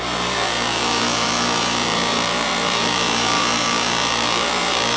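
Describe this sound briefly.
A motor-driven buffing wheel running with a steady hum.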